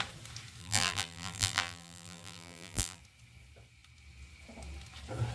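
Metal spatula scraping and clinking against a metal kadai while whole spices (cumin, bay leaf, dried red chillies, black peppercorns) sizzle gently in hot oil, the tempering stage of a curry. The clinks come irregularly, the sharpest about two and a half seconds in.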